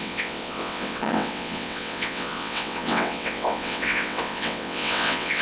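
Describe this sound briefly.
A puppy and a kitten play-fighting on a wooden floor: irregular knocks, scrapes and patter of paws and bodies.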